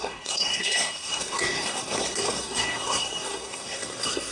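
Metal bells on a pair of plough oxen clinking irregularly as the oxen move, short ringing tones mixed with small knocks.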